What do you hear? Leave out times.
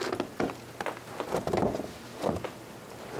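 Footsteps crunching in fresh snow a few inches deep, about half a dozen irregular steps.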